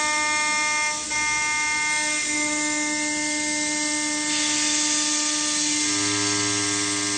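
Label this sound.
CNC router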